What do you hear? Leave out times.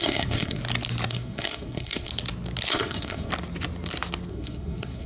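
Foil booster-pack wrapper being crinkled and torn open by hand.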